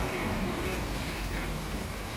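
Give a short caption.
Water running and trickling steadily into a garden koi pond.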